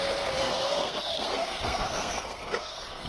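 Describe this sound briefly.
Brushless electric RC truck driven hard on loose dirt, its motor whining up and down in short bursts with the throttle, over a steady rushing noise of tyres and dirt.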